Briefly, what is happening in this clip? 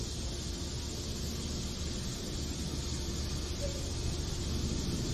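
A steady low mechanical rumble with a constant hum and a hiss over it, running without change.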